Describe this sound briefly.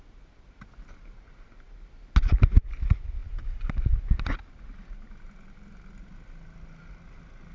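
Small Yamaha outboard motor pull-started.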